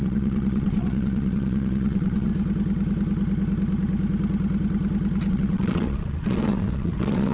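Kawasaki VN900's V-twin engine idling steadily, freshly brought back to running after being a non-runner. About six seconds in, the engine note changes briefly before settling again.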